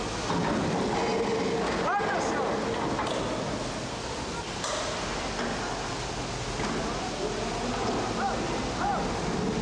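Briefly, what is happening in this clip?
Station machinery of a 1979 Montaz Mautino six-seat detachable gondola lift running: a steady mechanical rumble from the tyre conveyor and the cabins rolling along the station rails, with occasional knocks. Voices can be heard over it.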